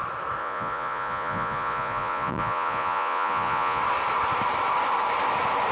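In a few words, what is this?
freight train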